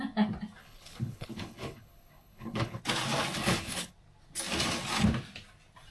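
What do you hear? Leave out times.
A woman's short, pitched exclamation at a sip of sour, dry white wine.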